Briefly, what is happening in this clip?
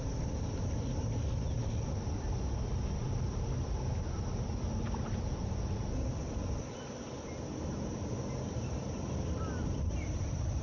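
Steady low rumbling background noise with a thin, steady high-pitched hum above it.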